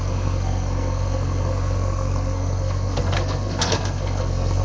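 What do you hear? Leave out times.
Diesel engines of an HMT 3522 tractor and a JCB backhoe loader running steadily with a deep, even hum. A few short sharp knocks stand out above it.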